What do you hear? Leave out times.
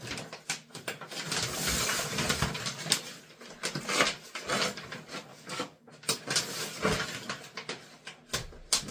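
Plastic shower curtain rings clicking and rattling against each other and the rod as the curtain is hooked on, with the curtain's plastic sheet rustling in between.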